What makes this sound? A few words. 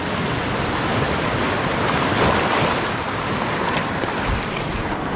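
ocean waves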